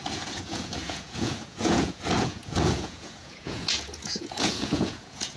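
Cloth rustling and swishing in a series of short sweeps as a crepe suit piece is unfolded, shaken out and spread flat, with one sharp tick a little past three and a half seconds in.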